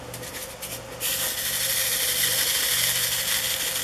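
Small plastic diamond-painting drills rattling in a plastic sorting tray: a few light clicks, then from about a second in a steady, dense, scratchy rattle as the drills are jiggled in the tray.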